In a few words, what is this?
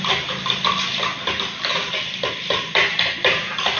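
spoon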